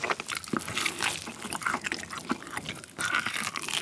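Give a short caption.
Close-up eating sounds of a person gnawing and tearing cooked beef off a tomahawk steak's rib bone and chewing it: a dense run of small wet clicks and crackles.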